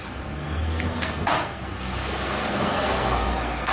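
Hands landing during explosive push-ups between two wooden plyo boxes: a few short slaps, the loudest about one and a half seconds in and another near the end, over a low rumble.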